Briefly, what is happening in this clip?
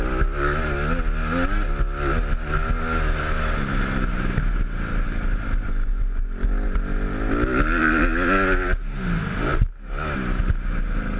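Honda CRF150 dirt bike's four-stroke single-cylinder engine running hard under load, its pitch rising and falling over and over as the throttle is opened and closed through the gears.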